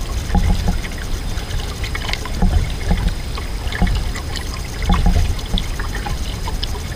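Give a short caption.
Kayak paddle strokes in calm river water.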